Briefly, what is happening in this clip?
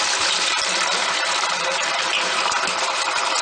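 Wine sizzling and bubbling steadily as it hits a hot pan of browning beef chunks, reducing.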